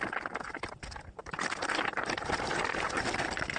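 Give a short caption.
Wooden jigsaw puzzle pieces clicking and rustling as hands spread and sort them across a cork board: a dense run of small clicks with brief breaks.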